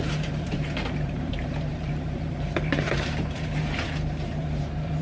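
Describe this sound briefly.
A steady low hum runs throughout, with scattered light clicks and taps of a plastic fork against a plastic takeaway tray while food is eaten.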